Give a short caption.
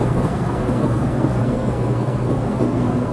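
Potato brush washing machine running: a steady motor hum under the noisy churn of potatoes tumbling over the rotating brush rollers and spiral auger.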